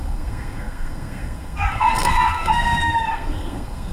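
A rooster crowing once, starting about two seconds in and lasting about a second and a half, with a short click near its start.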